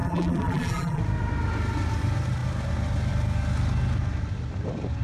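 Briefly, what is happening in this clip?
Diesel freight locomotives passing close by, with engine rumble and wheel noise on the rails.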